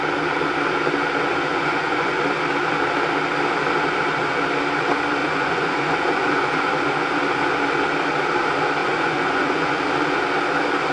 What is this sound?
Sound effects > Objects / House appliances
Electric kettle bought to boil, picked up, and used for tea
kettle, kitchen